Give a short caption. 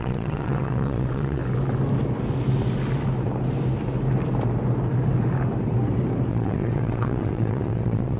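Many vehicle engines heard from afar, cars and motorcycles circling together in one steady, unbroken low drone.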